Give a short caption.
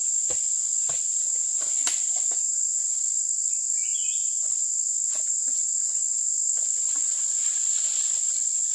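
Steady, high-pitched chorus of insects.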